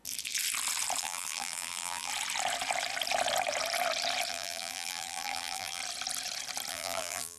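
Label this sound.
pouring water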